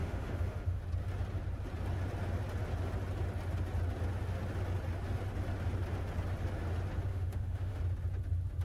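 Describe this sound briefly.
Tofaş saloon's engine idling steadily, heard from inside the cabin as a constant low drone, with rain pattering on the car's body and windows.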